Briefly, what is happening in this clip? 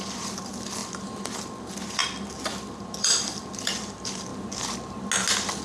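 Metal spoon stirring cranberries and sugar in a glass baking dish: sharp clinks of the spoon against the glass come in small clusters, with a soft rustle of berries and sugar between them, over a faint steady hum.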